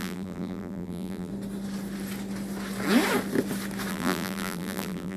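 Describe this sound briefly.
Zippers on an Oxford-fabric laptop backpack being pulled open and shut in several short runs of quick strokes, with the rustle of the fabric being handled.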